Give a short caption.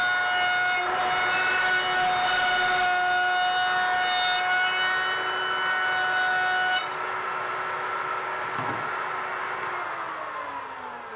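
Table-mounted router with a round-over bit running at full speed while it rounds over the edges of a wooden frame: a loud, steady high whine with hissing cutting noise.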